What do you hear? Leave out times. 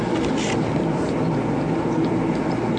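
A person biting into and chewing a slice of frozen party pizza.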